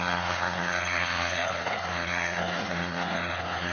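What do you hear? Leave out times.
Light two-bladed helicopter taking off and flying away, its engine and rotor running steadily under load with a constant low hum.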